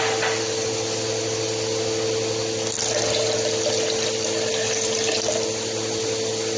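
Cold water poured from a drinking glass into a stainless-steel blender jar, splashing steadily for about three seconds from around two and a half seconds in, over a steady low hum.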